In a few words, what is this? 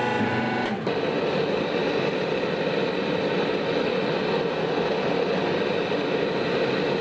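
forge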